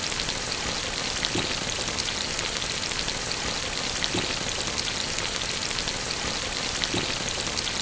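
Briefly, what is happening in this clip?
Food frying in a pan on a gas hob: a faint, steady sizzle with small crackles.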